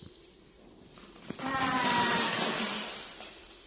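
Plastic ball-pit balls poured from a stainless steel colander into a mesh playpen: a clattering rush that starts about one and a half seconds in, is loudest for about a second, and tails off.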